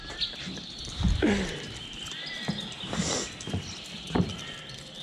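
Birds chirping in the background, with a number of short knocks and handling sounds scattered through.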